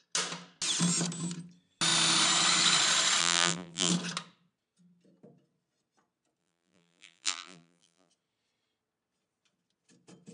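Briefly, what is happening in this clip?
Power drill running in two short bursts.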